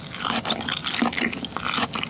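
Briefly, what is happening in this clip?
Close-miked chewing of an octopus nigiri: a continuous, irregular run of mouth clicks and smacks as the chewy octopus and rice are worked.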